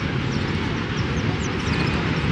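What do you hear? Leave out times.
Town street ambience fading in: a steady rumble of traffic with short, high chirps scattered over it.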